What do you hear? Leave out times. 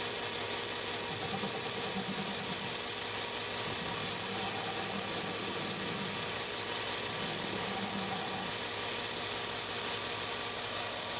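Metal lathe running steadily with its spindle turning, the motor's hum overlaid by a steady high-pitched whine.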